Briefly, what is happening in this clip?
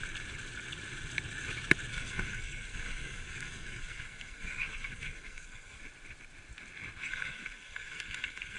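Giant full-suspension 27.5-inch mountain bike riding fast downhill on a dirt trail: the tyres rumble over the ground, with frequent short knocks and rattles from the bike over bumps and roots, and wind noise on the microphone.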